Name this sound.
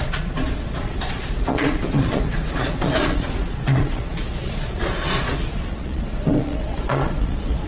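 furniture assembly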